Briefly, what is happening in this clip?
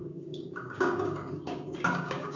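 Plastic clicks and knocks as a toilet cistern's white plastic fill valve is handled and its cap twisted loose to reach the diaphragm washer.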